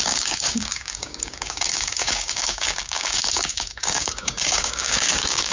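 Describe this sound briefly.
Clear plastic trading-card pack wrapper crinkling on and off in the hands as it is handled and opened.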